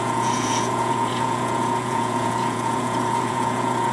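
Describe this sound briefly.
Wood lathe running with a steady hum while a hand-held turning chisel scrapes the spinning rosewood in short, irregular passes, each cut a brief dry hiss.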